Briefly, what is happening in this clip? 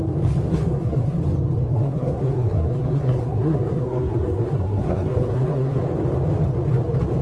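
Loud, steady rumble of a mine train running through an underground tunnel, heard from inside the car.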